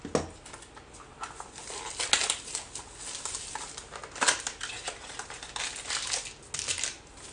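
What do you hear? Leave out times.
Trading-card boxes and foil-wrapped packs being handled and torn open by hand: rustling and crinkling of cardboard and foil, with a handful of sharp snaps and knocks at irregular intervals.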